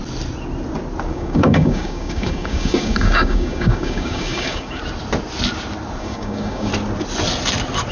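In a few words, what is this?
chainsaw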